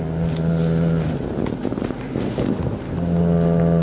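A man's voice holding a long, level hum or drawn-out 'uhhh' on one steady pitch, then a second, shorter one near the end, with faint mouth clicks between.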